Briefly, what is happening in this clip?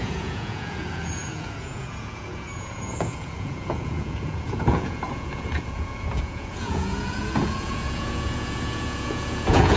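McNeilus rear-loader garbage truck working: the diesel engine revs up and down as the cart tipper lifts and dumps a trash cart.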